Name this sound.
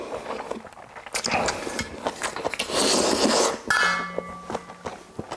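noodle slurping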